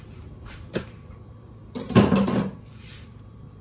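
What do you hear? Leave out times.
A kitchen cupboard is opened.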